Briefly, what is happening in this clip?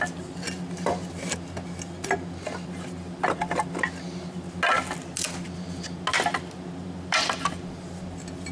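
Wood being chopped into kindling.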